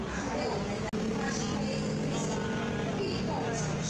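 A car passing on the road, its engine note falling as it goes by, over a steady din of traffic and crowd voices. The sound cuts out briefly about a second in.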